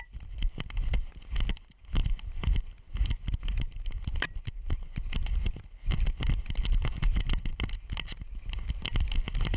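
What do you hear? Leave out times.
A dog running and scrambling through snow, heard from a camera strapped to its back.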